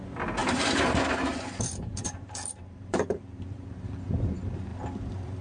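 Handling at a Briggs & Stratton lawnmower engine's spark plug as the plug is taken out: a rustling scrape about half a second in, then a handful of sharp metallic clicks.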